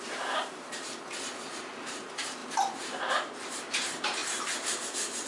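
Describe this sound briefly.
Bird-cage cleaning: irregular scrubbing and scraping strokes.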